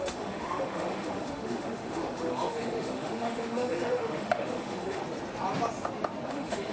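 Kitchen knife chopping red onion on a wooden cutting board: sharp knife strikes, a few early on and then a quick run of louder strikes in the last two seconds, over a background of people chattering.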